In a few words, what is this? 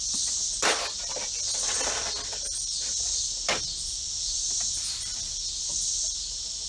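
rooster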